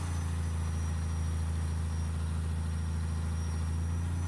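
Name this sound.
truck engine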